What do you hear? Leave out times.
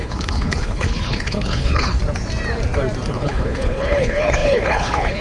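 Voices of spectators and players calling out and chattering at a Little League baseball game.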